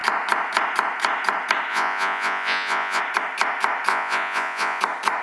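Chef's knife slicing a celery stalk on a wooden cutting board: quick, even chops, about five a second.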